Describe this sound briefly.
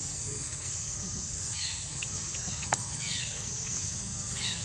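Outdoor ambience.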